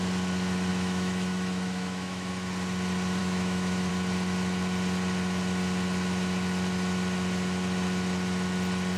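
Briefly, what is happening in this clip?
Engine-driven oil-spill vacuum unit running steadily at one even pitch.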